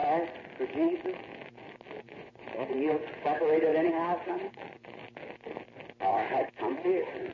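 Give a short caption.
A man preaching, heard on an old, muffled tape recording.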